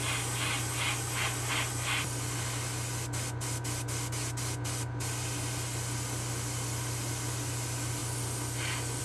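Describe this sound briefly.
Gravity-feed paint sprayer spraying orange paint onto a 1:64 diecast van body: a steady hiss of air and paint, pausing briefly a few times, over a steady low hum.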